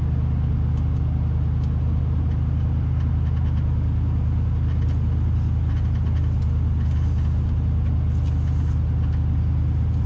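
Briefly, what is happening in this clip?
Car engine and road noise droning steadily, heard from inside the cabin while driving.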